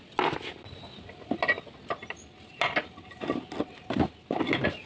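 Irregular metal clicks, knocks and scrapes as the loosened cylinder head cover of a Honda Vario 125 engine is worked free and lifted off.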